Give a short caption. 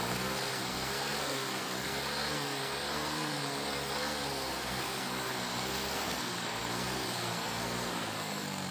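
Yamaha Mio M3 scooter's single-cylinder engine running.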